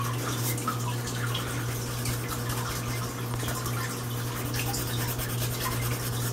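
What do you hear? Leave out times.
Colored pencil scratching on paper in quick, repeated shading strokes, faint and continuous over a steady low hum.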